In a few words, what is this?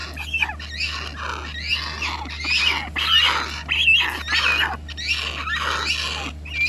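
hornbill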